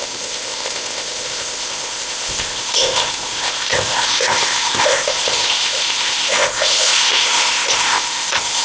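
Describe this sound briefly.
Shredded pork and potato strips sizzling steadily in an oiled wok.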